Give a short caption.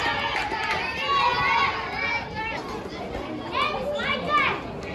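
Many children's voices shouting and calling over one another.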